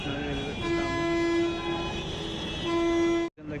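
A vehicle horn blowing in road traffic: one steady blast of about a second, then a second blast near the end that cuts off abruptly.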